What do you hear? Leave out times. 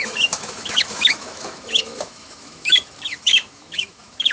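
Many budgerigars chattering together: a steady stream of quick, high chirps over a lower warbling. This is the breeding-time chatter of budgies.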